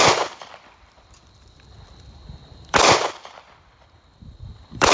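Sig Sauer P365 9mm semi-automatic pistol firing three single shots, about three seconds and then two seconds apart, each with a short echo.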